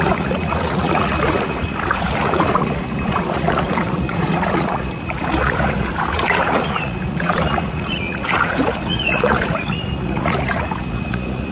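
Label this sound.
water splashing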